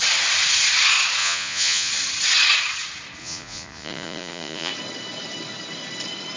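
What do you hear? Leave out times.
Masking tape pulled off its roll.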